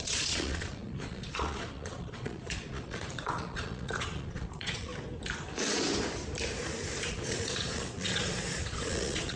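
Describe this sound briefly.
People biting and chewing food, pani puri (golgappa) among it, with irregular sharp bites and mouth sounds.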